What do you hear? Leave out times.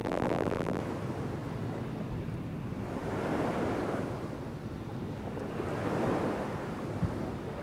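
Field recording of waves washing in.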